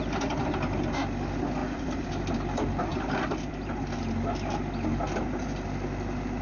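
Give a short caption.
Manitou TLB 844S backhoe loader's diesel engine running steadily while the backhoe arm works, with scattered knocks and clatter as the bucket digs into earth and stones.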